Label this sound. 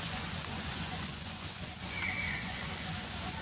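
insects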